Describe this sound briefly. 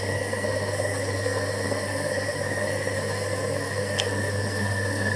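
Electric pottery wheel motor running steadily, a low hum under a high whine, as the wheel spins at speed for centering clay.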